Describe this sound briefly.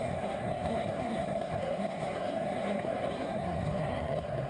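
Single-cylinder four-stroke Honda engine of a Senior Honda quarter midget, heard from an onboard camera, running steadily at moderate speed with little revving.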